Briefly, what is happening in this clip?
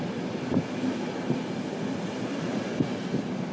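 CityNightLine coach running on the track, heard from aboard: a steady rumble with wheels clicking over rail joints.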